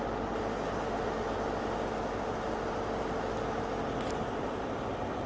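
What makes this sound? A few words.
train engine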